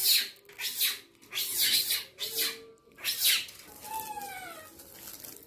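A run of loud rustling noises, then, about three and a half seconds in, a single animal call falling in pitch.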